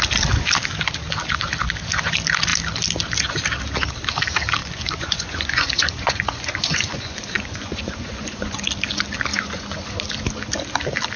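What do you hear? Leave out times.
Two schnauzers chewing and licking live black soldier fly larvae off concrete: a run of small wet smacks and crunchy clicks.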